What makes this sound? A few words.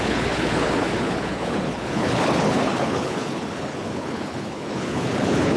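ocean waves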